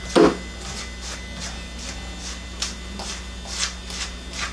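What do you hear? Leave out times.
Slicker brush strokes through a Shih Tzu's long coat.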